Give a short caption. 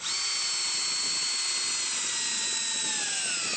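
Cordless drill-driver driving a screw through a wooden ladder step into a tree trunk.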